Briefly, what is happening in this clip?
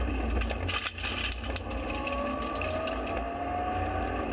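In-car sound of a Mitsubishi Lancer Evolution rally car driven flat out on a stage. The turbocharged four-cylinder engine and gearbox climb in pitch through each gear and drop back at every shift, over heavy road and tyre rumble. A few sharp cracks cut through.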